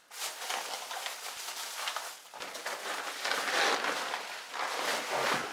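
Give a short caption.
Plastic bubble wrap and packing plastic crinkling and crackling in irregular bursts as it is handled and wrapped around dishes by hand.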